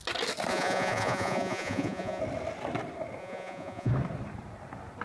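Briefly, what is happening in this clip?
Skateboard on asphalt.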